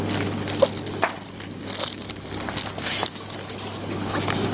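Plastic fish-shipping bags crinkling and crackling as they are handled and lifted out of a packed box, with a few sharp crackles, the sharpest about a second in.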